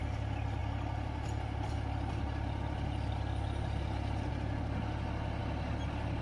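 John Deere 5204 tractor's diesel engine running steadily under load as it drives a rotavator through the soil.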